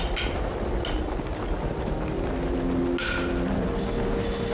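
Hard 3D-printed plastic vise parts clicking and knocking as they are handled and fitted together, in a few light taps early and one sharp click about three seconds in.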